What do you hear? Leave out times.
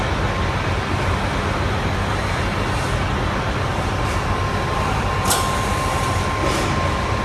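Vertical form-fill-seal packing machine running.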